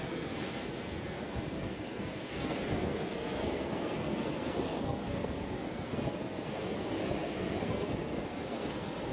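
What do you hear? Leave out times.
Sea surf breaking over rocks on a rocky shore.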